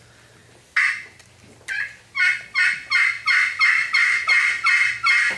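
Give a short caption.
Friction turkey call played as a hen assembly call.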